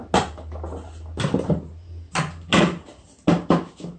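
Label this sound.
knocks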